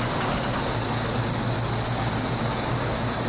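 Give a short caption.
Taiwan Railways EMU3000 electric multiple unit creeping along the platform as it pulls in to stop, giving a steady high hiss over a low hum.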